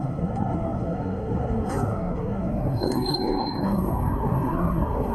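Wind buffeting a phone's microphone, a steady, uneven low rumble.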